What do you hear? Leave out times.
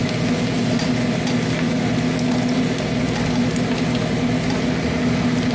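Bread firfir frying faintly in a nonstick pan, with scattered light clicks and taps as a spatula pushes avocado off a plate into the pan. A steady low hum runs underneath.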